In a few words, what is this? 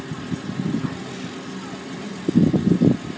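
engine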